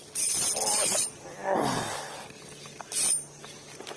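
A cast with a spinning rod: a rushing hiss as the rod swings and the line pays out, starting about half a second in. About two seconds in, a man's voice gives a falling, groan-like exclamation. There is a short hiss near the end.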